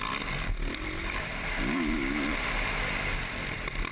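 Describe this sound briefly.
Motocross dirt bike engine heard up close from onboard, revving up and falling back again and again as the throttle opens and closes, over a steady rushing noise.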